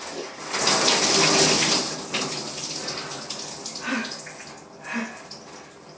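Water splashing down onto a shower floor, starting suddenly, heaviest for the first two seconds, then thinning to a lighter wash with scattered splashes and drips.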